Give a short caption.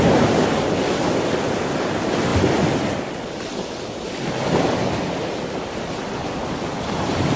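Ocean waves washing ashore.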